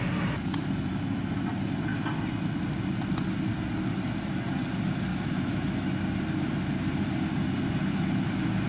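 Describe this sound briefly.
Heavy diesel construction machines running steadily.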